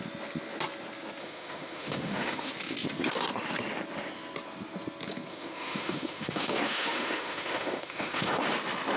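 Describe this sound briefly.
Plastic DVD cases being handled and shuffled through: irregular clacks and knocks as the cases bump together, with rustling in between.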